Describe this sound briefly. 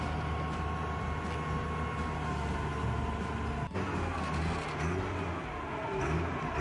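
Cummins NTA-855 diesel engine of a 1987 Dresser 550 wheel loader running at a steady speed.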